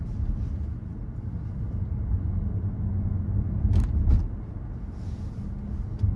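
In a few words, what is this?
car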